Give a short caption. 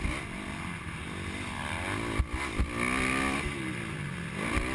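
Dirt bike engine revving up and down over and over as it is ridden around a motocross track, heard close from a helmet-mounted camera, with scattered knocks.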